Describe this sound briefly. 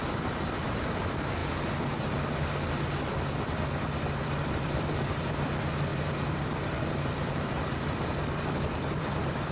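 Honda CTX700N motorcycle at a steady highway cruise of about 65 mph: a constant rush of wind and road noise over the even drone of its 670 cc parallel-twin engine.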